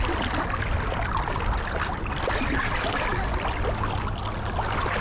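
Steady rush of flowing river water, with a low wind rumble on the microphone.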